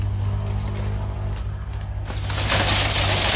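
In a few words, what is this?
palm fronds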